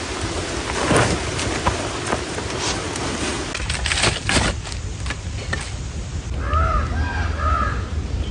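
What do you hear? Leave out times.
A crow cawing.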